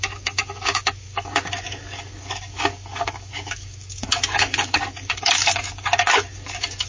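Small plastic clicks, taps and scrapes as a screwdriver tip pries at a circuit board's wire connectors inside a plastic enclosure, getting busier and louder a little past halfway.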